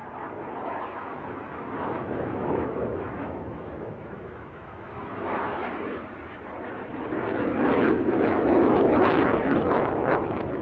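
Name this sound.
jet aircraft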